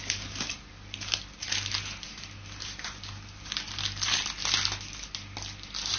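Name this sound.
plastic bag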